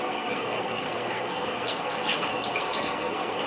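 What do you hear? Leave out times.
Bathroom tap running steadily into a sink while water is scooped and splashed onto a face by hand, irregular splashes over the stream, as cleanser is rinsed off the skin.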